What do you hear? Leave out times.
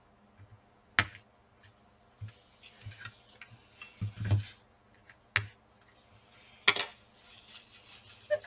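Scattered sharp clicks and taps of tools and the graphics card being handled, with stretches of soft rubbing and scraping as old thermal paste is cleaned off the GPU die.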